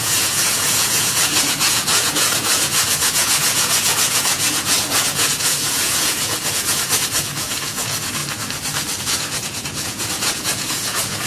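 Omega boar-bristle shaving brush scrubbing shaving-soap lather onto a shaved scalp: a wet, bristly rubbing in quick back-and-forth strokes as the lather is built. Busiest in the first half, easing off toward the end.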